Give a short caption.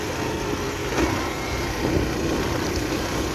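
Yamaha AG125 farm motorcycle's single-cylinder two-stroke engine running at a steady cruising speed, with wind rumbling on the microphone.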